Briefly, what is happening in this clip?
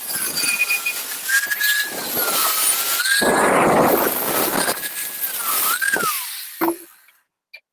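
Angle grinder with a cutting disc cutting a notch into a steel bar: a high motor whine that wavers and dips under load.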